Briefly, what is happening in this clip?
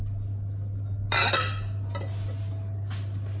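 Kitchen handling sounds over a steady low hum.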